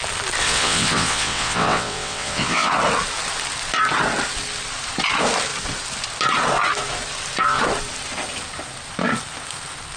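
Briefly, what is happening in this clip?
Fried rice with chicken and scrambled egg sizzling in a large wok.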